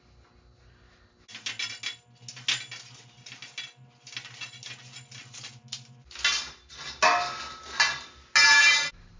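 Copper pipe being worked by hand on a concrete floor: a run of quick metallic clicks and scrapes, then a few louder metal clanks with some ringing near the end.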